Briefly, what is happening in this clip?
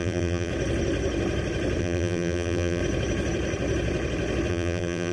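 Steady machine hum, like an idling engine, with many even tones.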